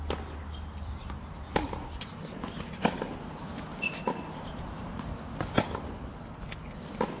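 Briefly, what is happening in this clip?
Tennis ball being struck back and forth in a baseline rally on a hard court.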